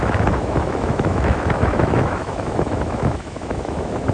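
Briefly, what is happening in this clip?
Ocean surf breaking and washing up the beach, with wind buffeting the microphone.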